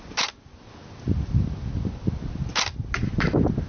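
G&G SCAR-L airsoft electric rifle firing single shots: one sharp crack about half a second in, then two close together near the end. Wind buffets the microphone underneath.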